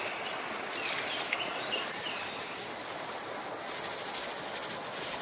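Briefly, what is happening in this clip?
Outdoor ambience.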